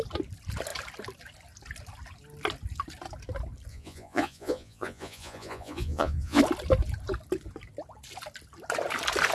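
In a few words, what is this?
water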